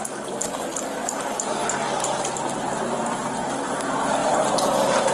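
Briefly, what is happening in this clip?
Rustling with many small sharp clicks and rattles, the movement and gear noise of a dog handler and his dog moving on foot.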